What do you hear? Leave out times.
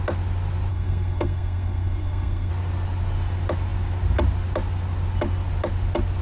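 Sharp, irregular clicks, about a dozen, from the pointing device used to handwrite on screen.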